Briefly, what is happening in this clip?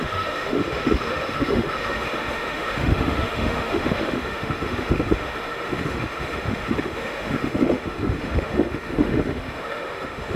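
Car of the Lynton & Lynmouth water-balanced cliff railway running on its rails.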